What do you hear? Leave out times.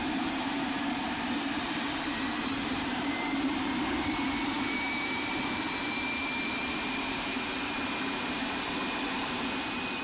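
Motorcycle engine pulling under acceleration.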